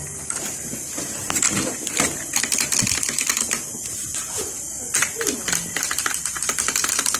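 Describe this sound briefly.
Fast typing on a Leaven K620 60% mechanical keyboard: rapid runs of key clacks in bursts.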